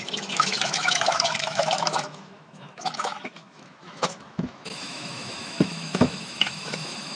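Milk poured into an empty metal saucepan, splashing and filling for about two seconds, followed by a few light knocks and clicks.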